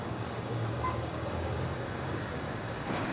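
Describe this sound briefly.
Street traffic.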